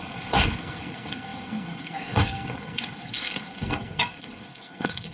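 Two sharp knocks, the first and loudest about half a second in and the second nearly two seconds later, followed by several lighter taps and clicks.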